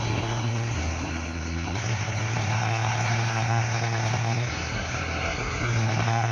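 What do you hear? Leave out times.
Diesel tractor engine running steadily while pulling a rotavator through wet paddy-field mud.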